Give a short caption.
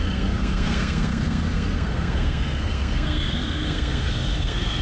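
Busy city road traffic: a steady rumble of passing cars and buses, with brief high-pitched tones on and off.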